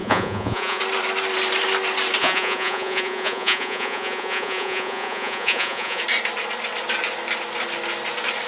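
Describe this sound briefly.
Socket wrench on 10 mm bolts: a long run of rapid clicking with small metal clinks as the scooter's floorboard bolts are loosened.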